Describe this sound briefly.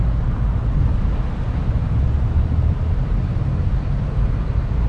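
Road traffic noise: a steady low rumble of cars on the street, with no single distinct event.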